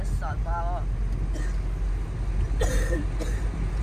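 Steady low rumble of a moving vehicle under brief snatches of talk, with a short cough-like burst about three seconds in.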